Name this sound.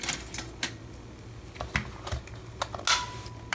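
clicks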